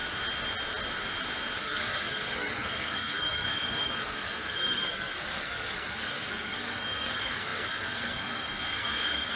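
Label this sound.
jet engine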